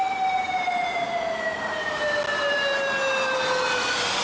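Japanese police motorcycle siren sounding one long wail that slowly falls in pitch and dies away about four seconds in, over steady street traffic noise.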